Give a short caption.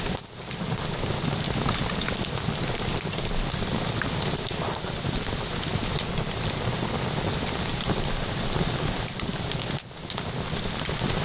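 Wood campfire of a burning hollow log crackling, with frequent sharp, irregular pops over a low steady rumble.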